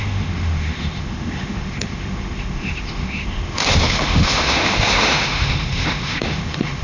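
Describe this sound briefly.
Ducks scattering on a pond ahead of a swimming dog.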